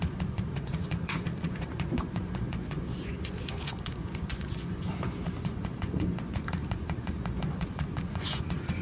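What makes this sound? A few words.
ink-rubbing pad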